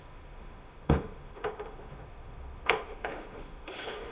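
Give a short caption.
Wooden spatula stirring lamb pieces through a thin, watery curry in a non-stick wok: wet liquid sounds with several knocks and scrapes against the pan.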